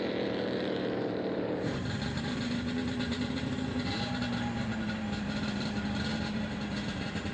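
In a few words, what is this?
drag boat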